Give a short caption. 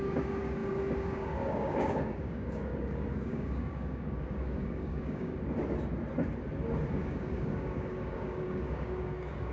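Cabin noise of a ScotRail Class 334 electric multiple unit under way: a steady rumble of wheels on rail with scattered clicks. There is also a steady whine of several pitched tones from the traction motors.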